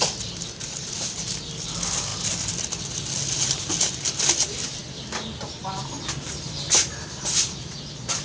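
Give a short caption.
Hands handling plastic packaging and a cardboard box, rustling with scattered clicks and taps, over a steady background hiss.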